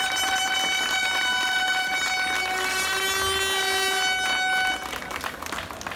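A vehicle horn sounding one long steady blast of about five seconds, with a second, lower note joining partway through, then cutting off.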